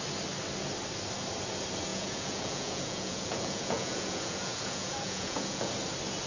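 Small rounds of maida dough (zeera papri) deep-frying in hot oil in a steel kadai: a steady bubbling sizzle on medium heat, with a few light taps about three and a half and five and a half seconds in.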